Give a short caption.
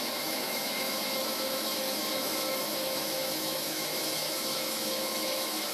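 Single-disc rotary floor machine sanding an old wooden parquet floor, its motor and abrasive pad running steadily against the wood with an even, unbroken noise.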